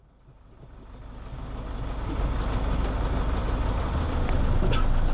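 A motor vehicle's engine running steadily, a low rumble with broad noise over it, fading in from silence over the first two seconds or so. A short sharp click cuts through about five seconds in.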